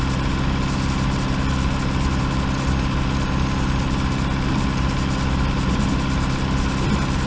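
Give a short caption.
Steady low hum with an even hiss and no other sound: the background noise of the recording.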